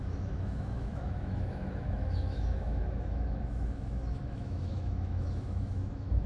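Steady low background rumble with a few faint high chirps, and two short dull thumps near the end.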